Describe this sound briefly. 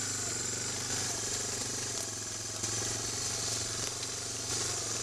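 ATV engine running as the four-wheeler is ridden over rough ground, its pitch rising and falling with the throttle.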